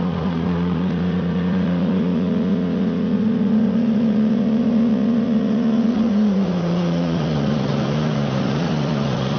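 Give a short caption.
Super Farm pulling tractor's diesel engine idling steadily.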